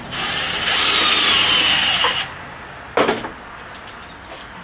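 Cordless driver with a 10 mm deep socket whirring for about two seconds as it unscrews the last threaded rod from the battery-module stack, its whine falling slightly. A single sharp knock follows about three seconds in.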